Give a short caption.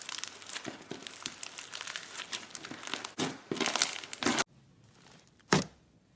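Slime being pressed, poked and squeezed by hand and with a small metal tool, giving rapid runs of crackling pops and crunches as trapped air bubbles and foam beads burst.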